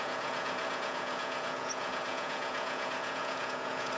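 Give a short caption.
Vertical milling machine spindle driving a twist drill through a metal index plate: a steady machine hum with cutting noise that runs evenly.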